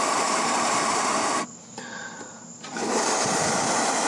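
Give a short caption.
A person blowing in long, hard breaths onto glowing embers to fan them into flame.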